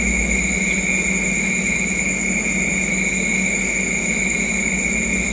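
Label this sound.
insect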